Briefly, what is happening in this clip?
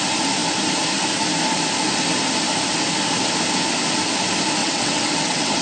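Airplane engine and propeller heard inside the cockpit during flight: a steady, unchanging drone with a faint steady whine running through it.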